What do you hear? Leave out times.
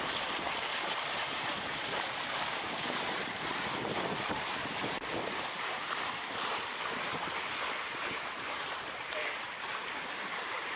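Steady rush of water along a sailboat's hull as it sails, with wind buffeting the microphone.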